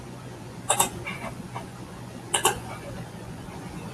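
Two computer mouse button clicks, each a quick double tick of press and release, about a second and a half apart, over faint room tone.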